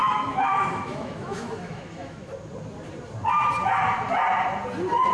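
Papillon yipping in short, high-pitched barks: two about half a second apart near the start, then a quicker run of four from about three and a half seconds in.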